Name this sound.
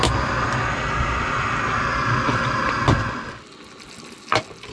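camp stove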